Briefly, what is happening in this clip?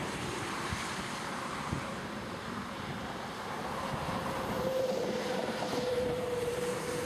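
Gusty storm wind buffeting the microphone, a low rushing noise that swells and eases.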